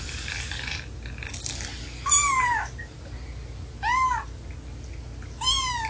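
A cat meows three times, short calls that rise and then fall in pitch, spaced about a second and a half to two seconds apart.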